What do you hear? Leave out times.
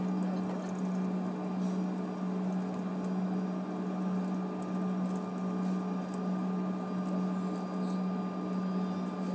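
Bombardier CRJ-700 cabin noise while taxiing: the steady drone of its two rear-mounted turbofan engines, a low hum with a fainter high whine above it and an even rush of air.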